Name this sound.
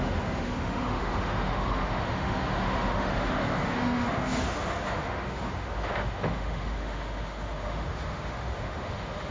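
truck engine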